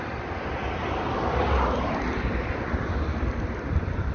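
A vehicle passing on the road, its noise swelling to a peak about two seconds in and then fading, over a low rumble of wind on the microphone.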